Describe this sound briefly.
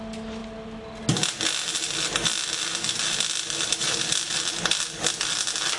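Aluminium MIG welding with a spool gun.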